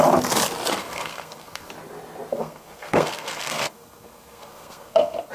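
Kitchen items being handled: a crinkling rustle for about a second and a half, then a sharp knock about three seconds in, and two light clicks near the end.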